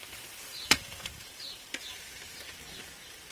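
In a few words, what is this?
grilling fish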